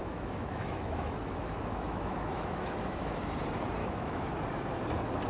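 Steady low rumbling noise with no distinct events, growing slowly louder.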